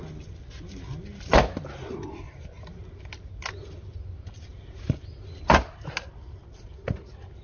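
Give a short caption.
Axe splitting firewood.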